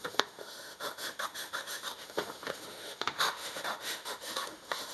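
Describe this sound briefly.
Scissors cutting a strip off the top of a sheet of paper.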